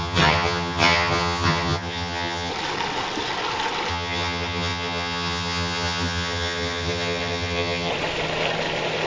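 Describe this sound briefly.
Footsteps on stone paving.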